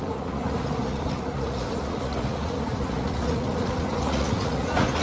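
Bumper cars running around the rink: a steady, even rumble of the cars rolling over the metal floor, with one knock near the end.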